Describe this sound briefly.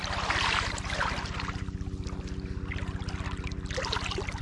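Shallow seawater lapping and trickling around a camera held at the surface, over a steady low pulsing hum.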